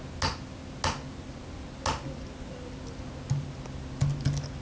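A few sharp, isolated computer keyboard keystrokes, three of them about a second apart and then two fainter ticks, over near-silent room tone.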